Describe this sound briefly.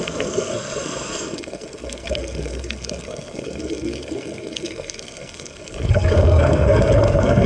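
A scuba diver breathing through a regulator underwater.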